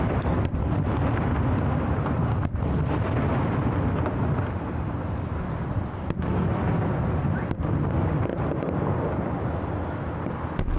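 Aerial firework shells bursting: a continuous rumble of booms with crackle, and about five sharper bangs that stand out.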